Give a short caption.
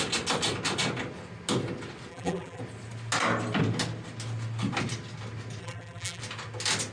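Knocks, clicks and clatter of a classic Mini Clubman's old steel boot lid being worked loose and lifted off the car, with several runs of rapid clicking.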